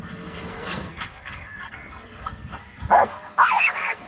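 Dogs barking in excitement, with a few loud barks about three seconds in.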